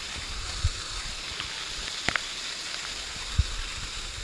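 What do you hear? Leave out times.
Waterfall pouring down close to the camera: a steady hiss of falling water and spray.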